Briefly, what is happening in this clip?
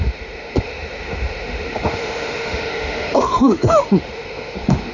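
A man coughing loudly in repeated fits.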